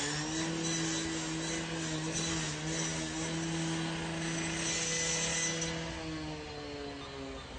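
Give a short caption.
Street noise at a fire scene.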